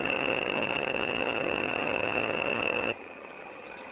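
A pair of British Rail Class 20 diesel locomotives working with coaches, their English Electric engines running with a loud, steady, high-pitched turbocharger whistle. The sound swells about one and a half seconds in, then drops abruptly about three seconds in, leaving the whistle fainter.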